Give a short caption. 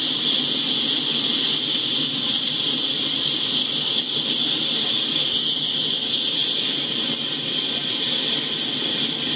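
Freight cars rolling past on the rails: a steady low rumble of wheels on track with a constant high-pitched hiss over it, heard through a screen's speaker playing a live train-cam stream.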